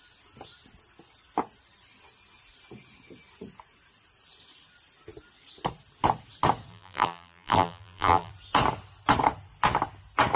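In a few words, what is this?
hammer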